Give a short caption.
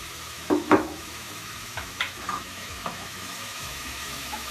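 Chopped onion and garlic sizzling in olive oil in an aluminium saucepan, stirred with a wooden spoon that now and then knocks and scrapes against the pan.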